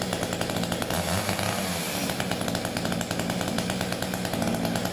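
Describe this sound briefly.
Echo CS-3000 two-stroke top-handle chainsaw, pull-started with the choke pushed back in.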